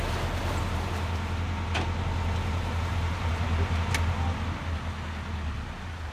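Narrowboat diesel engine running at idle, a steady low hum that fades off near the end.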